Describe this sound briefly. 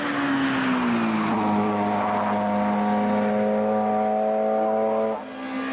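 BMW 318i E36 STW race car's two-litre engine at full throttle up a hillclimb course. The revs climb.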